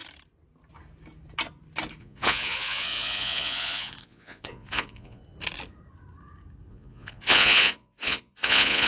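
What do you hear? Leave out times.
Cordless impact wrench with a 16 mm socket undoing the lower suspension arm nuts, in several separate bursts of rapid hammering.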